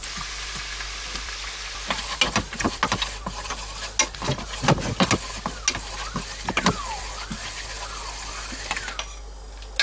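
Red wine sauce simmering in a nonstick frying pan with a steady bubbling hiss. A spoon clicks and taps against the pan from about one and a half seconds in. Then a squeaky rub rises and falls over and over as cold butter is stirred round the pan.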